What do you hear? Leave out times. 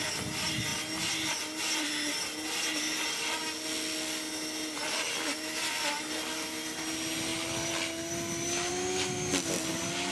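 Align T-Rex 500X electric RC helicopter in flight: a steady whine of its motor and rotor blades, made of several tones whose pitch drifts up and down.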